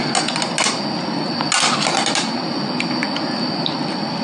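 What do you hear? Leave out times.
Metal utensil scraping and clinking against a skillet as sauce is scooped out onto a plate.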